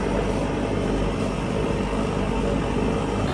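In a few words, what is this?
background noise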